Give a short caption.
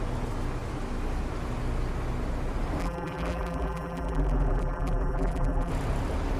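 Tour bus engine running at low speed.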